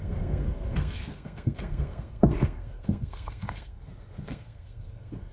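Shredded paper packing fill rustling and crinkling as hands dig into it and lift out a card and booklet, with a sharp tap about two seconds in and a few lighter taps after it.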